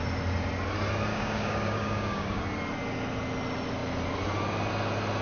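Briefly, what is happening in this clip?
Orion VII hybrid-electric city bus climbing a snowy hill. Its electric drive whine rises and falls over and over, as the drive wheels slip and catch on the snow, over a steady engine drone.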